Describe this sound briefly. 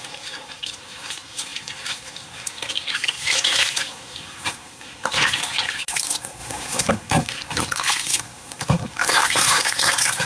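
Hands washing vegetables and mushrooms in a plastic bowl of water.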